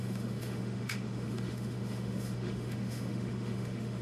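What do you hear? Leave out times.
A steady low hum with a few sharp small clicks over it.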